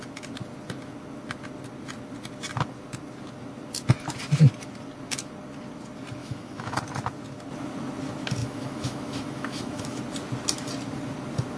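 Scattered small clicks, taps and scrapes of a small screwdriver and fingers working on a Nikon Coolpix 5200 compact camera's body while it is taken apart, with a couple of louder knocks about three and a half to four and a half seconds in.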